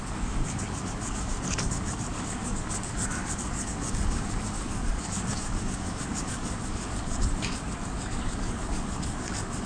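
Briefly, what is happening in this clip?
Oil pastel rubbed and scraped across paper in shading strokes, with faint rustling of the sheet and a few light ticks.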